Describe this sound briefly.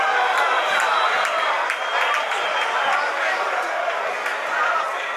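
Several voices shouting and calling over one another, loud and overlapping, with short sharp knocks scattered through.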